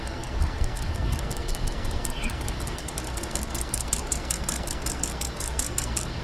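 Fine-mesh stainless steel sieve rattling as it is shaken and tapped by hand to sift flour: a quick, even run of light ticks, about seven a second, that stops near the end.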